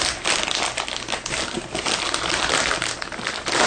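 Plastic mailer bag crinkling and rustling as it is handled and pulled open by hand and a boxed product is drawn out of it, in irregular bursts with the loudest crackle near the end.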